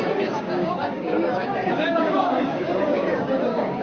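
Crowd chatter: many people talking at once in a crowded hall.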